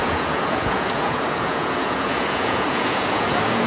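Steady city street traffic noise, an even rushing sound with no distinct events.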